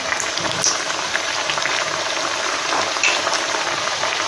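Mathri dough discs deep-frying in hot oil in a kadhai, the oil sizzling and bubbling steadily around them. Two sharp clicks stand out, about a second in and again past the three-second mark.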